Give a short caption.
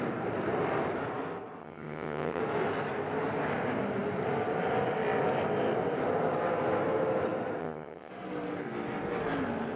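A field of winged sprint cars racing, their V8 engines running hard at full throttle. The engine note swells and falls as the cars lap.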